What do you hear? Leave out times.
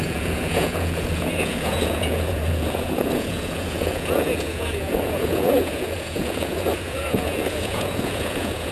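Wind buffeting the microphone on a moving chairlift.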